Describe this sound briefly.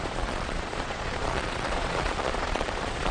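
Steady rain falling on an umbrella held overhead and on the wet paving around it, an even unbroken patter.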